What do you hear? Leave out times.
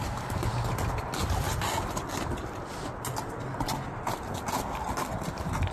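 A horse's hooves clopping in irregular steps on icy, packed-snow ground.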